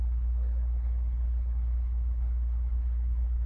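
Steady low hum with no other sound.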